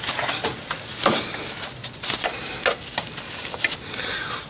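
Irregular light clicks and taps of small metal parts being handled at a throttle body, as the throttle lever is pushed back to work the throttle cable end out of its slot.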